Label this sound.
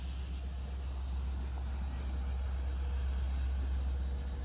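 train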